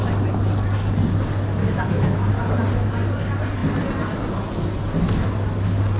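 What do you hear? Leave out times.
Airport terminal ambience: a steady low hum under a wash of indistinct crowd chatter, with scattered faint clicks.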